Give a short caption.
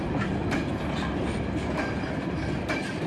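Freight train of covered bogie box wagons rolling slowly past close by: a steady rumble of wheels and running gear, with repeated clicks and clacks as the wheels cross rail joints.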